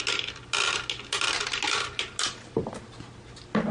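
Dry cat kibble poured into a plastic Catit Senses 2.0 Food Tree, the pieces clattering and rattling onto its plastic tiers. The clatter comes in several quick rushes and thins to a few scattered clicks after about two and a half seconds.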